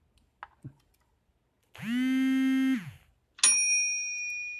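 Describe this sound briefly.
A few light clicks as a shim is worked into a Euro cylinder lock.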